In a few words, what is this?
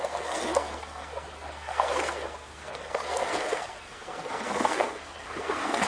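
stream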